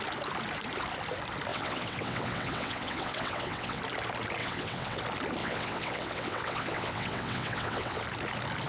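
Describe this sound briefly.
Shallow stream running over and between rocks, a steady rushing and babbling.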